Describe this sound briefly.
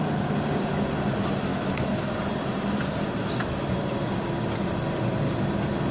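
Steady engine hum and road noise of a car heard from inside its cabin while driving slowly.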